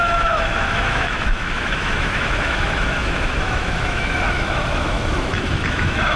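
Wind buffeting the microphone with a steady low rumble, over faint, distant voices.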